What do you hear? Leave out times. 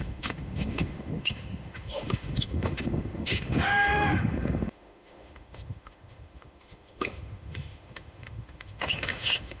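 Tennis rallies on an outdoor hard court: sharp pops of racket strings striking the ball and the ball bouncing, trading back and forth between two players.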